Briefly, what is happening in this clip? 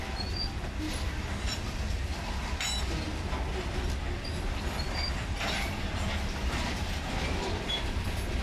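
Covered hopper cars of a freight grain train rolling past close by: a steady low rumble of wheels on rail with scattered clicks and clanks.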